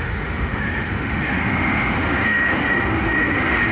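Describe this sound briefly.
Jet airliner engines passing low overhead on landing approach.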